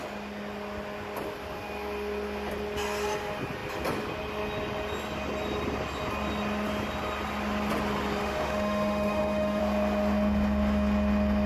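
Walking floor trailer unloading, with the truck's engine running to power the moving floor slats. It makes a steady hum with a droning tone that gets louder near the end, and two sharp clicks, one right at the start and one about three and a half seconds in.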